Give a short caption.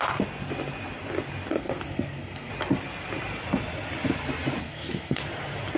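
Close-up crunching: sharp, crisp bites into a hard white stick.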